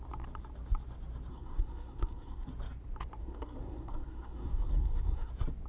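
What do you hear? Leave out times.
Fine triple-0 steel wool scrubbing a sheet-metal amplifier chassis wetted with Windex.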